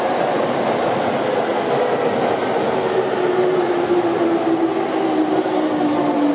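JR East E231-series Yamanote Line electric train rolling into the platform and slowing, with wheel and rail noise and a motor whine that falls steadily in pitch as it brakes. Faint high wheel squeal comes in briefly in the middle.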